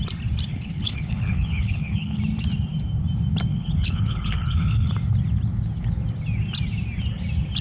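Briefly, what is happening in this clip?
Outdoor ambience with small songbirds chirping and trilling.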